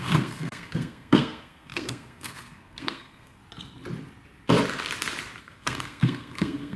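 Handling noise as paper leaflets, a pistol magazine and a cable lock in a plastic bag are laid into a hard plastic pistol case: paper rustling and sliding, light knocks on the case, and plastic crinkling. The sounds come in irregular bursts, with a quieter lull in the middle.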